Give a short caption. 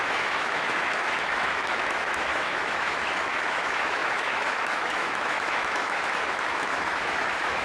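Concert audience applauding an orchestra after the final note of a piece.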